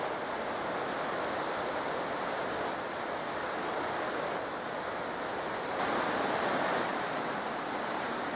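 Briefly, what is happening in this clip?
Rushing river water below a suspension bridge, a loud, steady roar.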